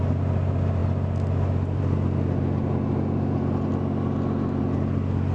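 Diesel pickup truck cruising at about 65 mph in fifth gear with tow/haul mode engaged, heard from inside the cab: a steady, even engine drone with road noise.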